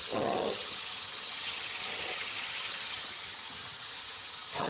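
Sliced chicken breast sizzling steadily as it fries in a little oil in a frying pan, with a brief knock just after the start and another near the end.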